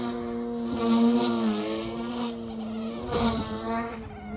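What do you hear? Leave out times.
OMP M2 V2 electric RC helicopter in flight: a steady buzzing whine of motor and rotor blades, its pitch dipping briefly and recovering again and again as the rotor is loaded, with irregular louder swells.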